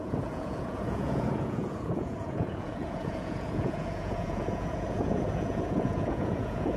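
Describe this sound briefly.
Komatsu D375A crawler bulldozer's diesel engine running steadily under load while its blade pushes soil, with the rough rumble of the tracks and earth.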